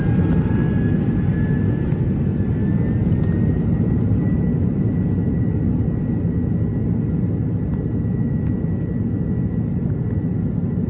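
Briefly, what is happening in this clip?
Jet airliner's takeoff roll heard from inside the cabin: a steady loud rumble.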